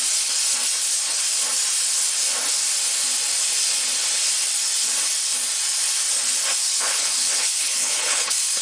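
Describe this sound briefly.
Harris 43-2 oxy-acetylene torch cutting steel: a loud, steady hiss of the gas jet, with frequent crackles from sparks and molten slag.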